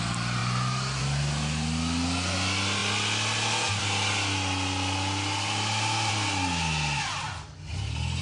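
A truck engine revving hard through a burnout, its rear tyres spinning and squealing on the asphalt. The revs hold high, dip and climb again, then fall away about seven seconds in before picking up once more near the end.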